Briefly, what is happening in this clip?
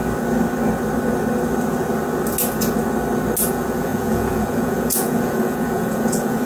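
Thin outer skins being peeled off jackfruit seeds with a knife: scattered faint, light clicks and crackles. A steady low hum runs underneath.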